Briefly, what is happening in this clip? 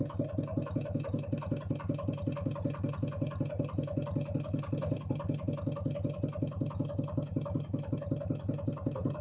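Kubota RV145 single-cylinder diesel on a two-wheel walking tractor idling, with a steady, even beat of firing pulses.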